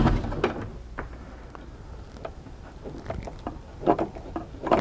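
Handling noises of electrical cable and hand tools: a louder low knock and rustle near the start, then scattered light clicks and taps.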